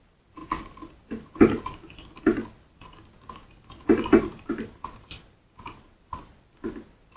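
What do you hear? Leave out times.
Typing on a computer keyboard.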